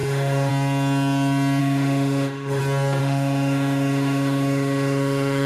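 The Toronto Maple Leafs' hockey arena goal horn, a deep steady horn blast signalling a goal. It starts abruptly, breaks for a moment about two and a half seconds in, then sounds on at the same pitch.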